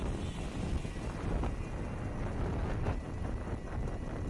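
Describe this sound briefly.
Wind buffeting the phone's microphone while riding in an open rickshaw, a steady rumbling rush with road and traffic noise underneath.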